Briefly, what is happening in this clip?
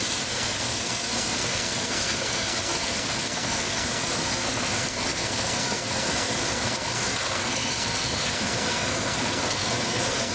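Chicken livers and gizzards sizzling steadily in hot oil in a nonstick wok, with a few brief scrapes of the spatula as they are stirred.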